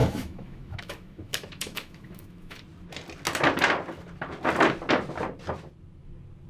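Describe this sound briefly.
Packing and handling noises.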